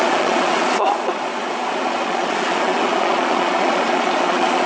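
Steady mechanical hum of a room appliance, holding several even tones. About a second in, a brief wavering squeak rises above it.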